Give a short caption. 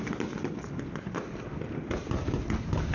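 Fireworks display: a continuous barrage of aerial shells bursting, many sharp bangs and pops overlapping with no pause.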